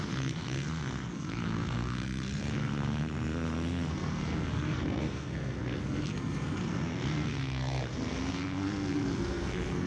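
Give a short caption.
Several motocross dirt bikes' engines revving up and down as they ride the track, the pitch rising and falling again and again as they accelerate and shift, over a steady rushing noise.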